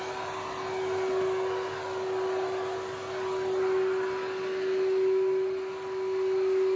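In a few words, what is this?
vacuum cleaner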